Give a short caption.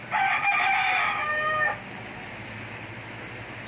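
A rooster crowing.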